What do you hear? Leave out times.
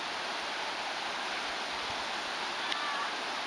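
River water rushing steadily over rocks through shallow rapids.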